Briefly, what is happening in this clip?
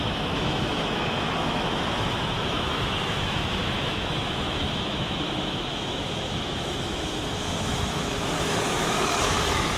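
Airbus A330 airliner jet engines.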